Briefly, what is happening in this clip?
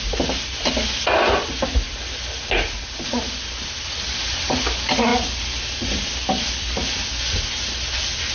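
Diced meat sizzling steadily in a frying pan. Over it come irregular knocks and clicks from a knife chopping sweet potato on a plastic cutting board and from a wooden spatula stirring in the pan.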